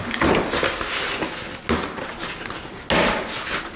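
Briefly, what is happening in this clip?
Cardboard shipping box being opened by hand: packing tape cut and torn and the flaps pulled open, with crinkling, scraping and several sharp knocks of cardboard.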